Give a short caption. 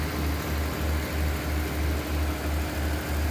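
Diesel engine of a standing passenger train idling: a steady low rumble with a quick flutter in it and a faint steady hum above.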